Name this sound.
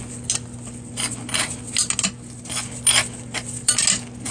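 pipe wrench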